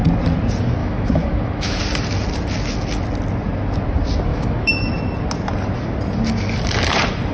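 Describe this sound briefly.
Packaging being handled: rustling plastic and paper with scattered light taps and knocks of a cardboard box and bubble wrap on a silicone work mat.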